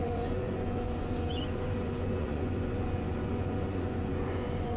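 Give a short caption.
A loader's diesel engine running steadily as the machine drives along, heard from inside the cab, with a steady whine over the engine.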